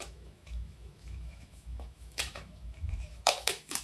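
A cat's claws scratching and picking at textured wallpaper: a few separate sharp scrapes, then several in quick succession near the end.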